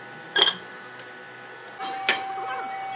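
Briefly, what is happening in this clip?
Steady mechanical whine of a furnace blower forcing air into a coal-fired melting furnace.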